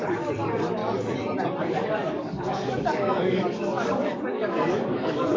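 Crowd chatter: many people talking at once, a steady babble of overlapping voices in a large hard-floored hall.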